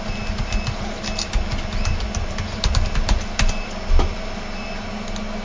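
Typing on a computer keyboard: an uneven run of key clicks, thickest in the middle, with one louder thump about four seconds in, over a steady low hum.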